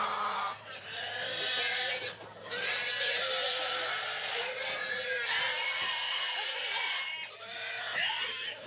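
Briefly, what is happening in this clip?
A pig squealing loudly and repeatedly as men hold it down in a rope net, with people's voices shouting over it.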